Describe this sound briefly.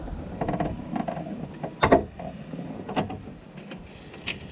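Clicks and knocks of a driver settling into the open cockpit of an Aston Martin DBR2 recreation and flipping dashboard toggle switches.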